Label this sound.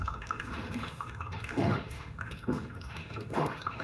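coffee maker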